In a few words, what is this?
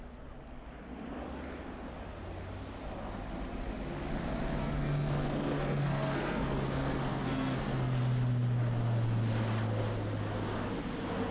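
turboprop aircraft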